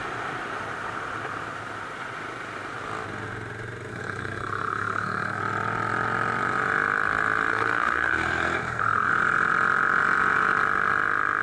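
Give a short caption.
Mash Cafe Racer 250 motorcycle engine running under way, heard from an on-board camera with steady wind rush.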